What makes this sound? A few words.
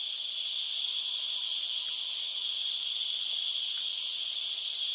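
insects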